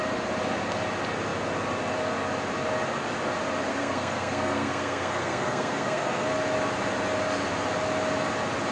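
Steady running drone of a sleeper-train power car's diesel generator sets (Kaya 27) idling at a standstill, with a droning tone that comes and goes over a constant mechanical hum.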